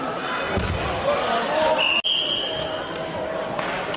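Voices talking in a large sports hall, with a low thud about a second in and a referee's whistle about halfway through, held for under a second.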